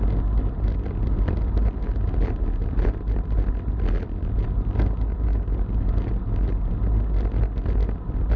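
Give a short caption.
Wind buffeting a bicycle-mounted action camera's microphone at road-riding speed of about 35–40 km/h, a steady heavy rumble, with the bike's tyres running on the road and scattered short clicks and knocks.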